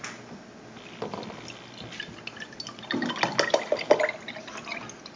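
A milky drink poured from a carton into a glass tumbler. The liquid splashes and fills the glass, loudest about halfway through, then tapers off near the end.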